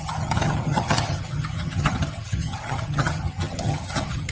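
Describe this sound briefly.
Sheets of paper being lifted and turned by hand, rustling with irregular soft taps.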